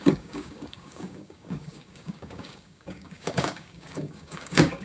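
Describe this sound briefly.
Cardboard shipping box wrapped in plastic film being pulled open and handled: irregular scrapes, rustles and knocks of cardboard flaps and film.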